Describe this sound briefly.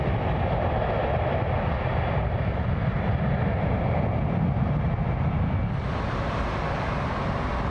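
Jet engines of taxiing airliners running at low thrust: a steady rumble and hiss with a faint steady tone.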